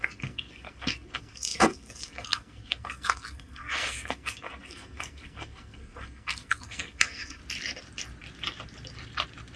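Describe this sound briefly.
Close-miked mouth sounds of eating spicy chicken heart curry and rice by hand: wet chewing, lip smacks and frequent sharp clicks.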